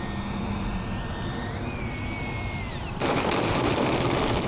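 Electric motor and propeller of an E-flite Ultimate 3D RC biplane whining, its pitch sliding up and down with the throttle. About three seconds in, a louder noisy rush takes over for a second and a half.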